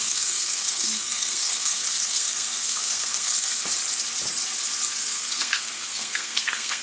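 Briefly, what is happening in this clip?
Water running hard from a bathroom faucet into the sink while hands are washed under the stream.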